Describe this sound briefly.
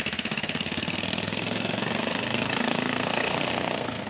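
Honda CB450 parallel-twin motorcycle engine pulling away, its note rising and falling through the gear changes.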